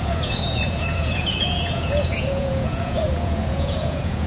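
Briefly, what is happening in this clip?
Pond-side ambience: birds chirping over a steady low hum.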